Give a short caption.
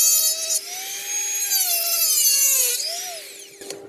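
Dremel rotary tool with a diamond cutting bit grinding into hard plastic. Its high whine repeatedly dips in pitch as the bit bites in and rises again as it frees.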